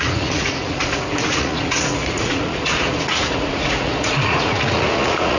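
Irregular light clicks and rattles over a low steady hum.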